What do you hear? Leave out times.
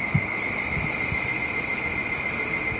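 Insects trilling steadily in a high, fast-pulsing drone.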